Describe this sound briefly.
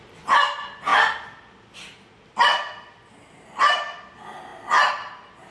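Shih tzu barking: about ten short, sharp barks at uneven intervals.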